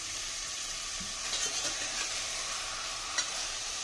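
Washed raw mutton bone pieces sizzling in hot oil and fried onion in a pressure cooker, the sizzle swelling about one and a half seconds in as more meat goes in. A couple of sharp clicks near the end.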